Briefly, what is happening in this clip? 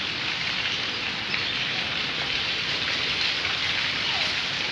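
Steady outdoor hiss, likely light rain.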